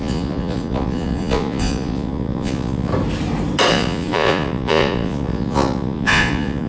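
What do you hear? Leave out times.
Kitchen handling noise: knocks and clinks of dishes and containers on a countertop, a few faint ones early.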